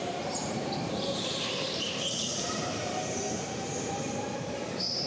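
Go-kart running on a track: a loud, steady drive noise, with high-pitched squeals coming and going, strongest about two seconds in and again near the end.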